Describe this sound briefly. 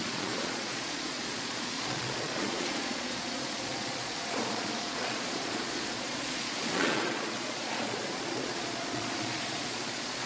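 Water running from a tap into a marble hammam basin, a steady hiss, with a few louder splashes as water is scooped and poured.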